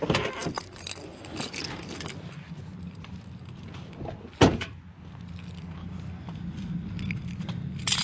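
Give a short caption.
Handling noise of getting out of a car.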